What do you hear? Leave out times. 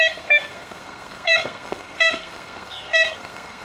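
Ivory-billed woodpecker calling.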